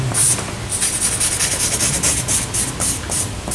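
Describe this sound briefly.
Charcoal stick scratching and rubbing on drawing paper in many short, quick strokes, with brief pauses between runs.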